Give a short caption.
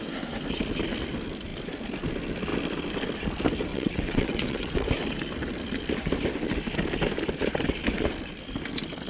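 Mountain bike riding over a dirt singletrack: a continuous rumble of tyre and wind noise with frequent short clatters and rattles from the bike over bumps.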